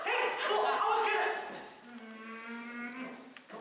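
A person imitating a cow's moo: loud, sliding vocal calls, then one long, steady low moo in the second half.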